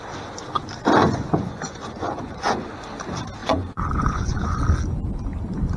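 A landed fish flopping in a rubber landing net inside an aluminium rowboat: several sharp knocks and scrapes against the hull, the loudest about a second in. About halfway through the sound cuts suddenly to a steady rush of wind and water.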